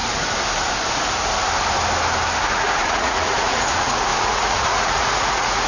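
Domestic cat growling low and steadily in a fight standoff, swelling from about one and a half seconds in: a threat warning to the other cat.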